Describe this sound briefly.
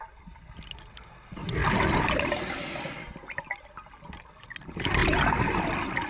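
A scuba diver breathing through a regulator underwater.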